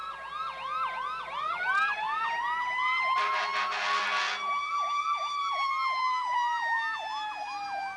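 Emergency vehicle sirens: a fast yelp sweeping up and down about four times a second over a slower wail that climbs about one and a half seconds in and falls away toward the end. A loud, noisy blast lasting about a second comes about three and a half seconds in.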